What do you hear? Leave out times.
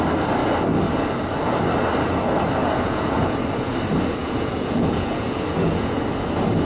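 Kintetsu 23000 series Ise-Shima Liner electric express running along the line, heard from inside the front passenger cabin.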